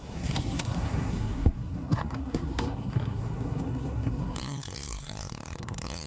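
Outboard motor running steadily at trolling speed, with a few sharp knocks about half a second and one and a half seconds in, and a steady hiss that starts suddenly about four and a half seconds in.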